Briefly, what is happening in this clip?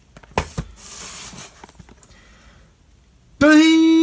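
A trading-card blaster box being handled.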